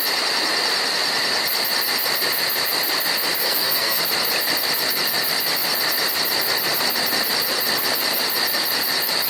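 Night insects, crickets, chirping steadily: an even high pulsing several times a second over a continuous high trill, with a constant hiss beneath.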